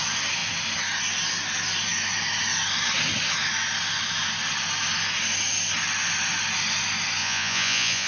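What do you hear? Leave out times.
Canister vacuum cleaner running steadily, its hose nozzle sucking soap sludge out of a washing machine's drain pipe fitting.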